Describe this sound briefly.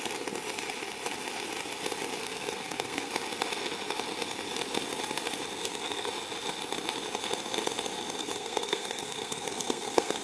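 Stick-welding arc of a 2.5 mm rutile electrode (Phoenix Grün T RR12) at about 110 A, crackling steadily as a horizontal fillet weld is run with the electrode resting against the joint.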